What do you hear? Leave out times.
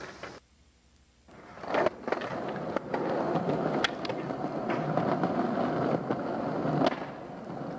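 Skateboards rolling over concrete and pavement, with repeated sharp clacks of boards popping and landing.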